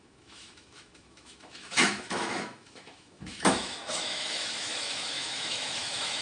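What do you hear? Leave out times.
Kitchen dishes and cutlery clattering and clinking in short scattered knocks.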